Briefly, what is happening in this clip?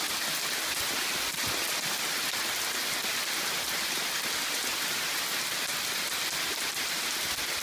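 Steady rainfall.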